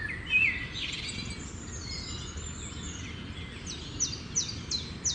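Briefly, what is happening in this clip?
Songbirds singing.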